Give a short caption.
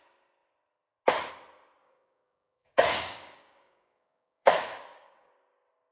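Fourteen single gunshots on an indoor shooting range, each ringing off the walls as it dies away. One shot comes alone.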